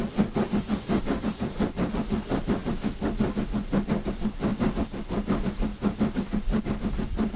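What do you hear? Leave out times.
Southern Railway S15 class steam locomotive No. 506 working hard up a steep gradient, its exhaust beating in a steady, even rhythm with the hiss of steam.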